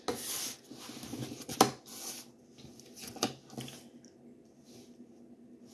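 Tarot cards being handled and laid out on a wooden table top: sliding and rubbing against the wood, with two sharp taps about one and a half and three seconds in. It grows quieter near the end.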